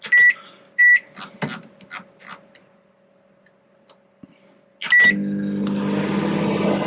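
Microwave oven keypad beeping as its buttons are pressed: two short beeps about a second apart, then a third about five seconds in. The oven then starts cooking at full power with a steady hum.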